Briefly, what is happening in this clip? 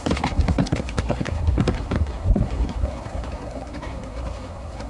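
Hoofbeats of a grey horse cantering on a sand arena, quick clusters of dull thuds.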